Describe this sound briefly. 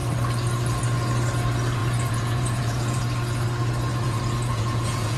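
Water dripping and sloshing in a plastic bucket as a yellow-headed moray eel is scooped into a small aquarium net.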